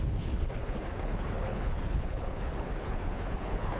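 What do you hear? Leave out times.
Waterside wind buffeting the microphone, with water washing and a steady low rumble from a large container ship passing close by.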